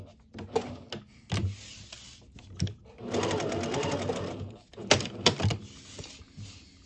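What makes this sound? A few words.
sewing machine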